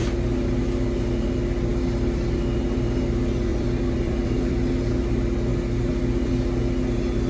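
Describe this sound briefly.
A steady low mechanical hum.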